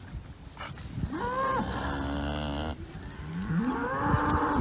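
Cattle mooing: two long calls, the first starting about a second in and lasting over a second, the second beginning about half a second after it ends, rising in pitch at the start and running on.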